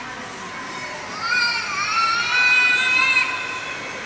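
A young child's long, high-pitched squeal, wavering and held for about two seconds, starting over a second in, over low background murmur.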